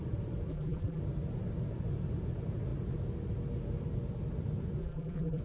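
Steady low rumble heard from inside a car's cabin, even throughout with no distinct knocks or changes.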